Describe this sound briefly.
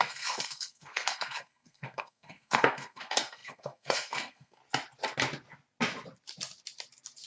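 Hockey card pack wrappers being torn open and crumpled by hand, with the cards inside handled: irregular crinkling and rustling in short bursts.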